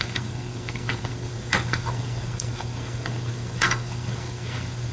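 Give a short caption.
Flush cutters snipping the excess leads of freshly soldered capacitors on a circuit board.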